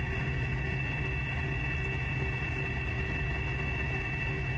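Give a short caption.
McDonnell Douglas MD-88's rear-mounted Pratt & Whitney JT8D turbofans running steadily at taxi power, heard inside the cabin: a low drone with a steady high whine on top.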